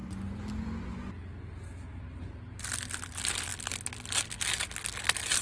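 Soft plastic pack of Huggies baby wipes crinkling as a hand handles it and works at its lid. It starts as a quiet rustle, then about two and a half seconds in turns into a busy run of small crackles and clicks.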